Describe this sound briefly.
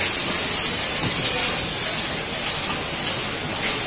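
Biscuit packing machine running: a steady mechanical noise with a hiss and no clear beat.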